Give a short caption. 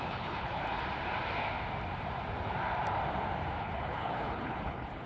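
Airbus A330-200 airliner's twin jet engines at take-off thrust as it accelerates down the runway.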